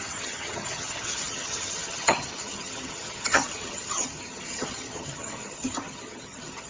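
Pav bhaji masala sizzling in a hot pan with a little water just added, a steady frying hiss. A spatula stirs through it, knocking sharply against the pan four times.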